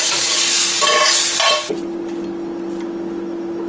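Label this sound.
frying vegetables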